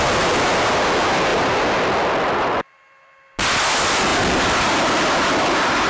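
Two rocket launches from a multiple launch rocket system. Each is a loud, even roar lasting about three and a half seconds that starts and cuts off abruptly, with a short break about two and a half seconds in.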